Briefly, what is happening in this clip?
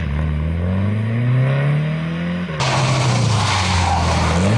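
Historic rally car engines at full throttle, the revs climbing and dropping with each gear change and lift off the throttle, over a haze of tyre and road noise.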